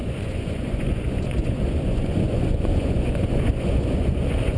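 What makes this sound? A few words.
bicycle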